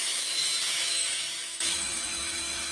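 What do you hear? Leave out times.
YT6601 2 kW electric snow blower running with a steady motor whine over a rushing noise.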